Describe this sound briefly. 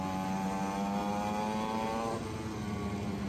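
Xpro 50cc two-stroke mini pit bike engine running under throttle, its pitch edging up.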